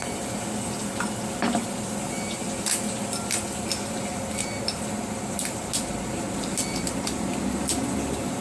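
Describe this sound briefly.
Sharp knocks and clicks of kitchen work on a cutting board: a cleaver cracking open a dried monk fruit (luo han guo) and its brittle shell pieces going into a ceramic bowl, over a steady low hum.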